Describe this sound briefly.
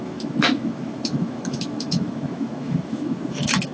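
Scattered computer mouse clicks and small handling crackles at a desk, over a low steady computer hum.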